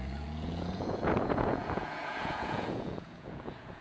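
A car's engine running, then pulling away: its steady note gives way to a loud rush of engine and road noise about a second in, which then fades.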